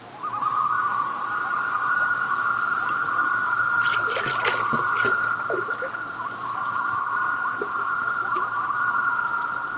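Common loons wailing: long, steady calls at two slightly different pitches that overlap, starting about half a second in and running on.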